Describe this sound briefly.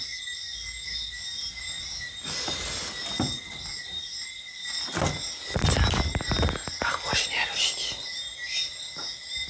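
A steady, high-pitched chorus of night insects, crickets or similar, throughout, with scattered sharp knocks and thuds of footsteps and handling on debris-strewn floors.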